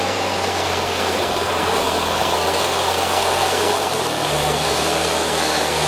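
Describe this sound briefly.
An engine running steadily, its pitch stepping up and down several times as its speed changes.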